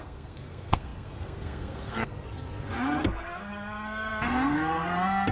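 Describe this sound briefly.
Cows mooing: several long, drawn-out calls that rise and fall in pitch.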